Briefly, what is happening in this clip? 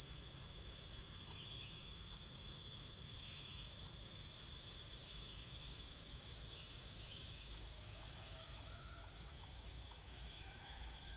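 Steady, shrill chorus of insects.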